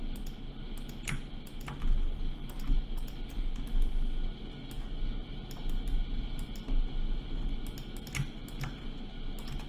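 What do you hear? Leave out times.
Irregular clicks of a computer mouse and keyboard, some singly and some in quick little runs with gaps between, over a faint steady electrical hum.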